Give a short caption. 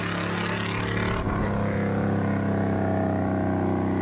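1995 Ford F-350's 460 big-block V8 driving past.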